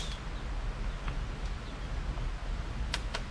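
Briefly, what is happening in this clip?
Forest evening ambience.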